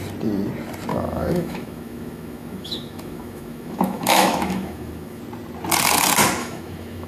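Setting levers on a 1920s Rapid pinwheel calculator being moved by finger through their notches: a few light clicks, a sharper click about four seconds in, and a short scraping rattle of the mechanism near the end.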